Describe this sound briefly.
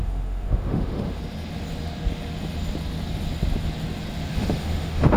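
Diesel multiple-unit trains.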